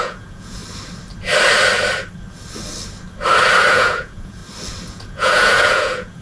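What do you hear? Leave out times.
A woman breathing hard and rhythmically through the mouth under exertion.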